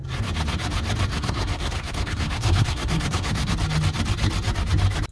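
Fine wire wool with metal polish rubbed back and forth on a small rusty steel bracket, taking the rust off: quick, even scrubbing strokes that stop abruptly near the end.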